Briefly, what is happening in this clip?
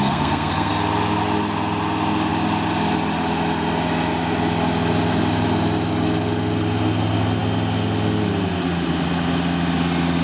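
Kubota ZD18 zero-turn mower's D722 three-cylinder diesel engine running steadily.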